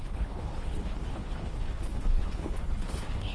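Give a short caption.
Outdoor park ambience heard while walking: a low wind rumble on the microphone under distant, indistinct voices.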